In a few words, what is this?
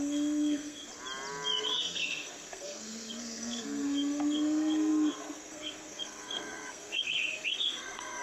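cow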